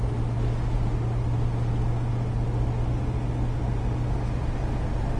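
Toyota 80 series Landcruiser with a twin-turbo LS V8 cruising at a steady speed, heard from inside the cabin: a steady low engine drone with road noise.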